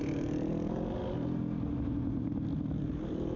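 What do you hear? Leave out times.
Quad bike engine running under way at close range, its revs rising and falling as the rider accelerates and eases off, with a couple of quick dips and climbs in pitch.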